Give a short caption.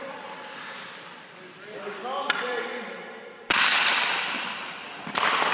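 Ice rink practice sounds: a series of sharp clacks of hockey sticks and pucks.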